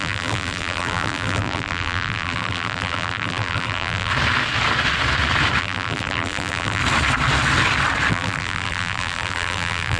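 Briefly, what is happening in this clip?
Mountain bike rolling over rocky, gravelly trail: continuous tyre crunch on loose stones with frequent small rattles and knocks, and wind buffeting the microphone as a steady low rumble.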